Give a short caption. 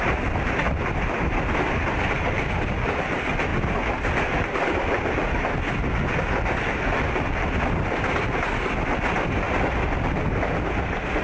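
Passenger train running along the track, heard from an open window or doorway of a coach: a steady rumble of wheels on the rails that holds even throughout.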